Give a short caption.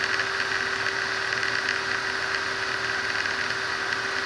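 Cabin noise of a Robin DR400 light aircraft in flight.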